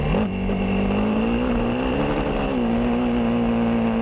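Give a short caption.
Honda Tornado motorcycle's single-cylinder four-stroke engine, bored out to 330 cc, under way on a dirt track.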